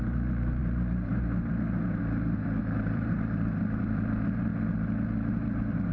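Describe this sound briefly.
BMW G650GS single-cylinder engine running steadily under way, heard from on the bike with wind rush.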